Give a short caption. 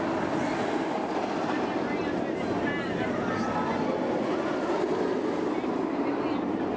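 Cedar Point & Lake Erie Railroad narrow-gauge steam train rolling steadily along its track, heard from an open-sided passenger car, with people talking all around.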